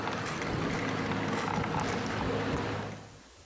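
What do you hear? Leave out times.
Child's bicycle with training wheels rolling along asphalt.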